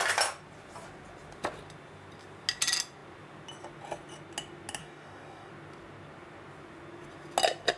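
Metal teaspoon clinking against a glass jar and an enamel pot while a powder is spooned into milk. It comes as a few clusters of sharp clinks, the loudest at the start, about two and a half seconds in and about seven and a half seconds in, with lighter taps between.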